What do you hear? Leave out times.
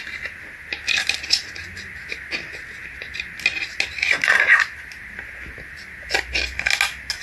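McFarlane Spawn plastic action figure being handled.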